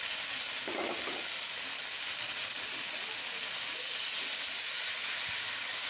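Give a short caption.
Food sizzling as it fries in a steel wok, a steady hiss, with a few sharp knocks now and then, about three over the stretch.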